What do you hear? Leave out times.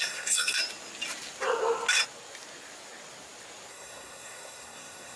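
Metal tent poles clinking and rattling as they are handled and taken apart, in irregular bursts of sharp clanks, some with a brief metallic ring.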